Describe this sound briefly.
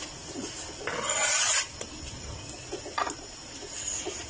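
Diced papaya and a kitchen knife scraping and sliding across a plastic cutting board.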